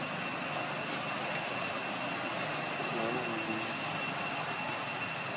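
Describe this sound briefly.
Steady outdoor background drone: an even hiss with two steady high-pitched tones running through it.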